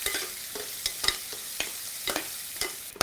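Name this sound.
frying onion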